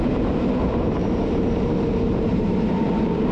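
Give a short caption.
Rhaetian Railway metre-gauge train running steadily along the track: a continuous rumble of wheels on rail, with faint shifting tones over it.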